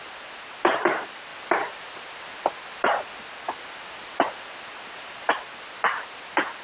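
Chalk tapping against a chalkboard as a sentence is written by hand: about a dozen short, sharp clicks at irregular intervals.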